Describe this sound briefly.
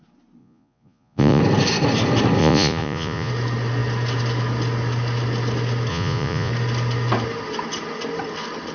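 Wood lathe running with the spinning buckthorn mallet blank being worked against a tool or abrasive. The sound comes in several separate stretches that start and stop abruptly.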